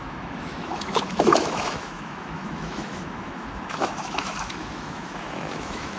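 Steady rush of river water, with two brief louder bursts, about a second in and about four seconds in.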